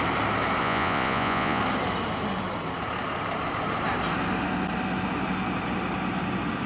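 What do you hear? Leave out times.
Heavy-equipment diesel engines running.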